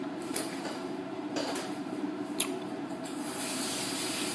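Steady room hum broken by a few sharp clicks. About three seconds in, a rushing hiss of running water from a tap starts and grows louder.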